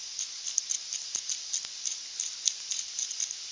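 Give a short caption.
Small magnets clicking lightly against one another and against the hub motor's rotor ring as they are pulled out and stacked into a strip.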